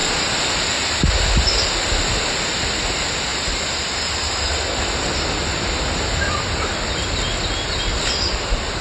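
Steady outdoor background noise with a few faint, short bird chirps, and a brief low bump about a second in.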